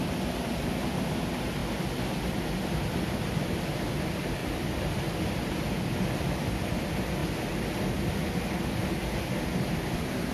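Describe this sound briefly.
Nanayo Falls waterfall giving a steady, unbroken rush of falling water.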